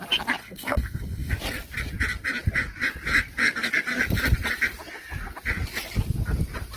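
Backyard ducks calling, a run of repeated calls through most of the clip over low rumbling noise.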